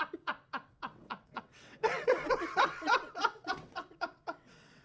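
A man and a woman laughing hard: a quick run of short breathy laugh pulses, about four or five a second, breaking into louder, fuller laughter about one and a half seconds in.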